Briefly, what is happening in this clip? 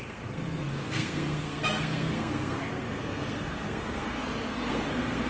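Road traffic.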